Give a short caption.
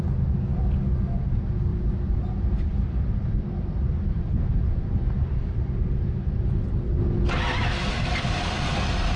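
Ford pickup truck's engine running under the open hood.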